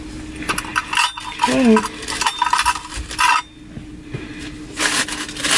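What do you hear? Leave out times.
Metal wire whisks and kitchen utensils clinking against a glass pot lid, with tissue paper rustling, as a gift basket is rearranged by hand.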